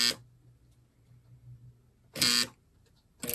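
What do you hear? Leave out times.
Model train horn sounding a pattern of short and long blasts at one steady pitch.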